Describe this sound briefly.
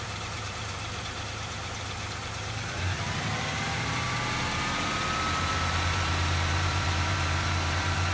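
V8 engine idling steadily.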